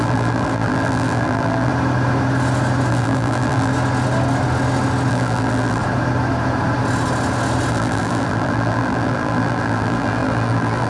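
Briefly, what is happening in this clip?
Zoo miniature train running steadily, heard from its open passenger coach: a constant low engine drone with its rolling noise.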